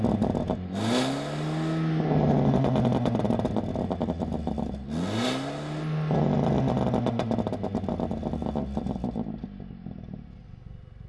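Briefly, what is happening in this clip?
Mercedes-Benz A250 (W176) 2.0-litre turbocharged four-cylinder with a Fi valved aftermarket exhaust, revved hard in a series of about ten quick blips. Each rises and falls in pitch, with crackling pops on the overrun between them.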